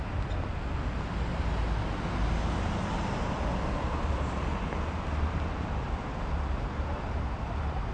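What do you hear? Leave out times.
Steady low rumble of city road traffic, with faint indistinct voices in the background.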